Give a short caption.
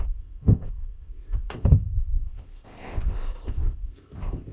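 Scattered knocks and thumps of a room door being dealt with after a cat pushed it open, together with the rumble of moving about.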